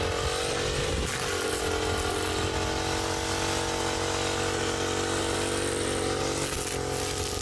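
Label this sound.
brush cutter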